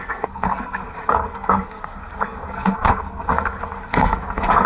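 Mountain bike clattering over a rough trail: irregular sharp knocks and rattles over a low rumble.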